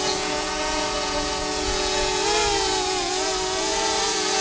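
Quadcopter drone's propellers whining steadily in several tones at once, the pitch rising and dipping briefly about halfway through as the motors change speed. Light wind rumbles on the microphone underneath.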